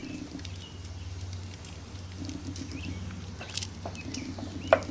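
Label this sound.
food handling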